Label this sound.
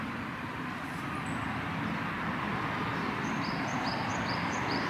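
bird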